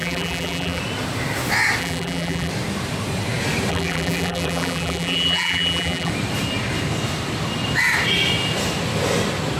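A bird calling outdoors: three short calls about three seconds apart, with fainter thin chirps near the second and third, over steady background noise.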